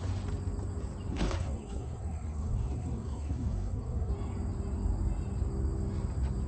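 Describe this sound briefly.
Outdoor ambience of insects chirping steadily over a low rumble.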